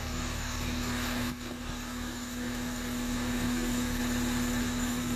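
Honda Civic four-cylinder engine idling steadily at a raised cold idle, above 800 rpm, because it has not yet reached normal operating temperature. The electric radiator fan is still off.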